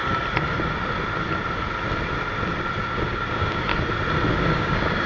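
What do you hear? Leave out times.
Motorcycle engine running with wind noise on the microphone while riding.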